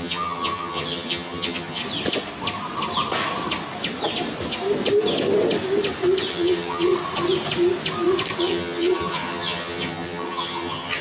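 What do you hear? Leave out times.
Birds calling outdoors.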